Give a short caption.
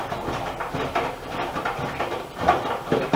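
Miele W1 Classic washing machine drum turning in the wash tumble, wet laundry flopping and sloshing inside with irregular soft thuds.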